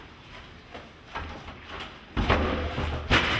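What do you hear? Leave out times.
Glass breaking in a sudden loud smash after dead silence, with a quick rattle of falling pieces.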